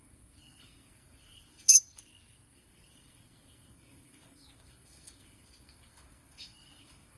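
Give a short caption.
Peach-faced lovebirds chirping, short high chirps repeating through the whole stretch.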